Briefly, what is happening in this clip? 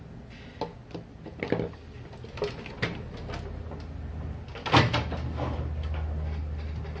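Clicks and knocks of plastic and metal parts being handled on an opened-up stereo unit.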